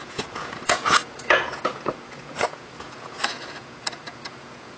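Camera handling: a string of sharp clicks and light taps while the camera is zoomed and refocused, the loudest click about a second in.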